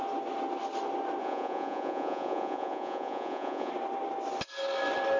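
Loud, steady forge-shop machinery noise with a constant whine, and one sharp bang near the end, as a hand-swung ram strikes the die key of a forging hammer. After the bang, different steady tones sound briefly and then stop abruptly.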